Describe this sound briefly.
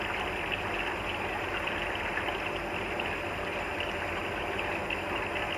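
Steady kitchen background noise at an even level, with a few faint ticks of a knife working through soft-shelled turtle meat on a plastic cutting board.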